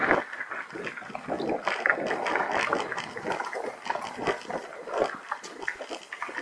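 Mountain bike riding over a dirt trail: a dense, irregular run of crunches, knocks and rattles from the tyres and frame.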